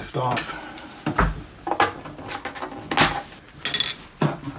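Plastic case of a Macintosh Plus being pried and worked apart by hand: a string of sharp clicks and knocks from the tight-fitting case halves, the loudest a little past the middle.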